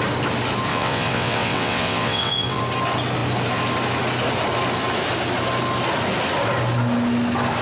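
John Deere excavator running under load as its demolition grapple handles a mass of twisted steel framing and sheet metal, with a steady engine hum under crunching and scraping of metal debris. A backup alarm beeps faintly about once a second.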